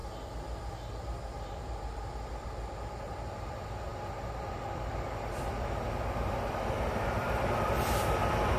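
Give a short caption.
Diesel freight locomotive approaching with a double-stack container train, its rumble growing steadily louder.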